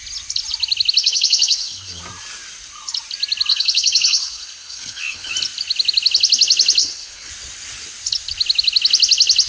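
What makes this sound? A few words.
bird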